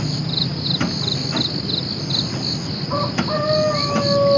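Crickets chirping steadily in a rapid pulse about three times a second over a constant high insect drone, with a few light sharp taps. About three seconds in, a rooster starts a long drawn-out crow.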